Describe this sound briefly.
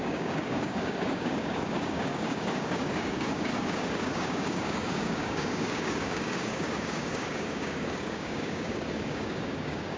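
Long freight train of covered hopper cars rolling past at close range, a steady noise of wheels on rail.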